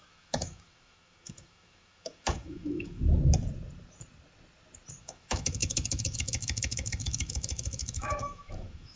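Computer keyboard typing: a few separate keystrokes, a low muffled thump about three seconds in, then a fast run of key clicks for about three seconds from five seconds in.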